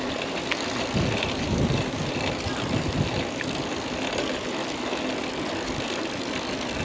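Mountain bike being ridden along a trail: steady rolling noise, with low gusts of wind on the microphone a few times in the first half.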